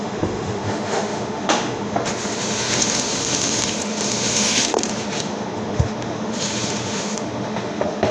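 Meat cleaver chopping raw sheep meat on a wooden chopping board: a few separate chops, the sharpest about five seconds in, between stretches of hissy rustling and wet squishing as the meat pieces are handled. A steady low hum runs underneath.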